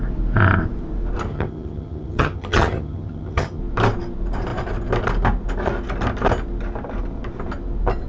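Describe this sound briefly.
Irregular clicks and knocks over a steady low hum.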